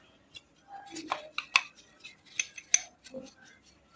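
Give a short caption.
Irregular sharp metallic clicks and clinks from small metal parts and a motorcycle alloy wheel hub being handled.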